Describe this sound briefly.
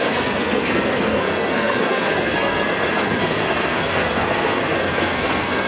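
Freight train of covered hopper and tank cars rolling steadily past at a grade crossing: a continuous rumble and clickety-clack of steel wheels over the rails.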